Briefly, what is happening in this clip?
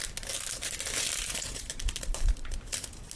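Small plastic bags of diamond painting drills crinkling as they are handled.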